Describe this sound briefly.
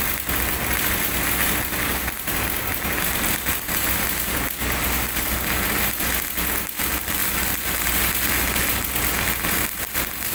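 MIG welding arc crackling steadily as a bead is laid on thick steel plate.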